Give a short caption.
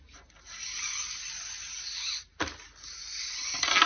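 Hands handling knitting yarn and a fabric tape measure as a length of yarn is pulled out and measured off.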